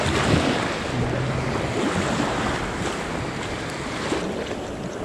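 Ocean surf washing up the beach at close range, with wind buffeting the microphone. The hiss jumps up sharply less than half a second in.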